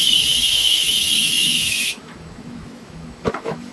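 A steady high hiss of pressurised gas escaping, which cuts off abruptly about two seconds in. A few faint clicks follow.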